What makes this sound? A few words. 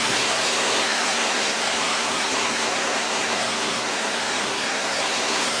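thunderstorm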